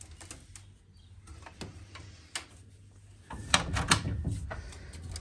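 A window's sliding mesh insect screen pushed open by hand: scattered clicks, then a short cluster of knocks and rattles of the frame about four seconds in.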